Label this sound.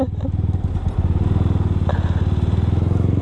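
motorcycle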